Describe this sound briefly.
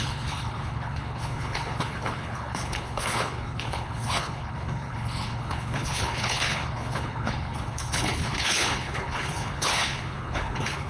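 Sheets of paper rustling as they are handled, in short irregular strokes.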